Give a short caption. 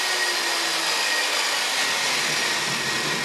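Electric power tool running on wood.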